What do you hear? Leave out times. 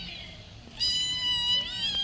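Kittens meowing over and over, a long run of high-pitched calls, many of them rising and falling in pitch.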